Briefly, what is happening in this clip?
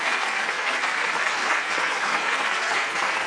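Audience applauding.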